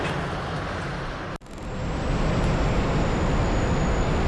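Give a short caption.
Road and wind noise from a vehicle driving at highway speed, steady and heaviest in the low rumble.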